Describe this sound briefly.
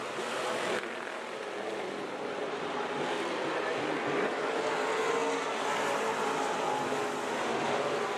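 Several hobby-class dirt-track stock cars racing together around the oval, their engines running hard.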